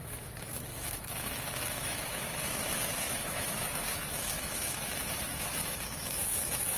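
Burning matchsticks and a firework cracker spraying sparks: a steady hissing fizz that grows a little louder near the end.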